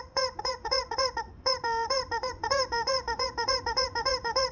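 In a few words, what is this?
squeaky toy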